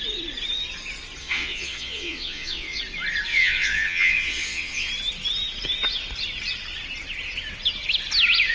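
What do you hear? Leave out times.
House sparrows chirping busily in a steady stream of short, high chirps.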